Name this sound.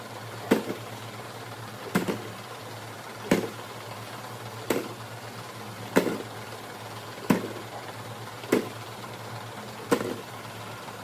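counting machine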